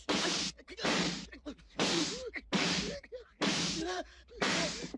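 A rapid run of about six loud, swishing face slaps, roughly one a second, with short gasps and grunts between them.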